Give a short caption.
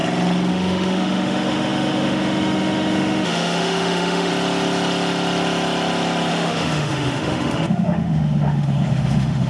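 Engines running and being revved in a string of short clips, their pitch swinging up and down several times.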